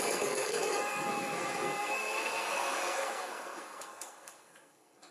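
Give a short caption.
Electric hand mixer running with its beaters in a glass bowl of light cake batter, mixing in the added flour.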